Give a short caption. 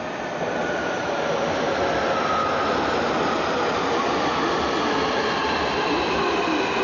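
Nankai 12000-series limited express electric train pulling into the station at low speed, its running gear whining in several tones that fall steadily in pitch as it brakes, over a steady rolling rumble.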